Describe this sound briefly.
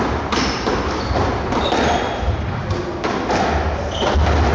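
Squash rally: a run of sharp hits as the ball is struck by rackets and smacks off the court walls, with short high squeaks of court shoes on the wooden floor between them.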